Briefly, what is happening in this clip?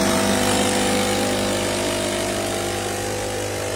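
A few clicks of handling.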